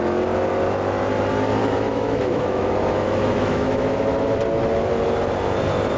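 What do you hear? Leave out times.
McLaren M1B's V8 engine heard from the open cockpit, pulling hard with its pitch rising and falling several times as the car accelerates, lifts and changes gear through the corners. Wind noise rushes over the microphone throughout.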